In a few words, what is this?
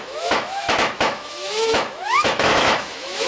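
firework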